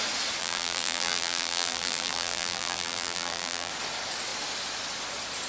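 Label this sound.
steam locomotive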